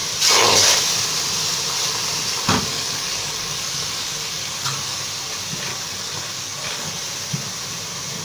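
Tripe and lung pieces sizzling in a hot, dry aluminium pot as they give off their own water: a steady hiss that slowly fades. A short, louder rush of hiss comes about half a second in, and a single knock near three seconds.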